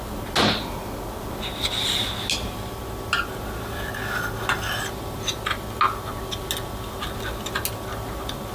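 Light clicks and taps of a metal offset spatula and a chopstick against a metal baking sheet as thin, crisp cookie wafers are lifted and rolled, with one sharper knock about half a second in and a short scrape soon after.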